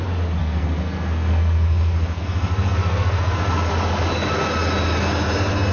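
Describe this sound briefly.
SEPTA trackless trolley (electric trolleybus) approaching and passing close, over a steady low hum.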